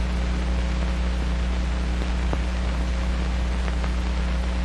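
Steady hiss and low electrical hum of an old film soundtrack's background noise, with a couple of faint clicks.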